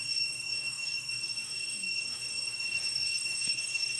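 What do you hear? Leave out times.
Cicadas droning: one steady, high-pitched whine with overtones, swelling a few times in brief rushes of noise.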